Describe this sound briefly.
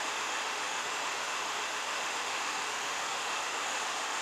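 Volvo 880 semi truck's diesel engine idling steadily.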